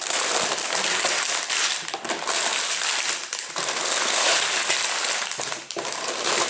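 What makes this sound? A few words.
plastic bag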